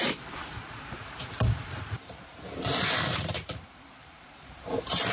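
Clear sticky tape being pulled off its roll in three noisy rasps: a short one at the start, a longer one about two and a half seconds in, and another near the end. There is a single dull thud about a second in.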